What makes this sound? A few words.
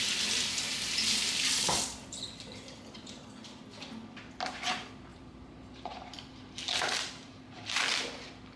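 water tap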